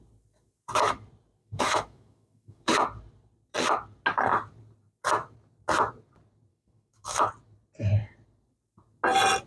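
Kitchen knife slicing through a red onion on a wooden cutting board: a dozen or so separate cuts, each a sharp knock of the blade on the board, at an uneven pace of about one a second, with a few quicker ones near the end.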